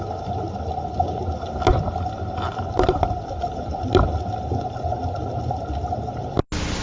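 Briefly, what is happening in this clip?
Underwater ambience picked up by an action camera.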